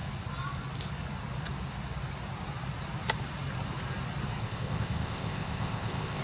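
Steady, high-pitched drone of insects calling in the surrounding forest, with a low rumble underneath and a single sharp click about three seconds in.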